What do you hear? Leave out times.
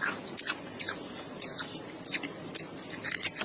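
Freezer frost being bitten and chewed: a run of sharp, irregular, crisp crunches.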